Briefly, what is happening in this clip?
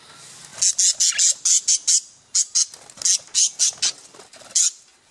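Budgerigars giving rapid, shrill chirps and squawks in two busy bouts.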